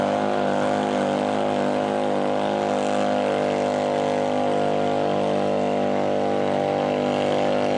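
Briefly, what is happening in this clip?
Engine of a lifted Polaris UTV on big mud tires running hard at a steady, held pitch for the whole stretch as the tires churn through deep mud.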